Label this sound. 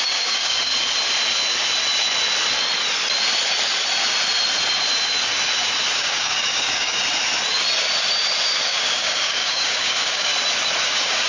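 chainsaw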